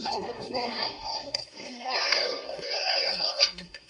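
A toddler crying: broken, wavering cries at first, then a long high wail held for over a second that breaks off just before the end.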